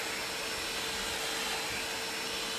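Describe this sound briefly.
Numatic Henry cylinder vacuum cleaner running steadily on carpet, its motor holding one steady hum under a rush of air. The air note swings up and down in pitch now and then as the floor nozzle is pushed back and forth.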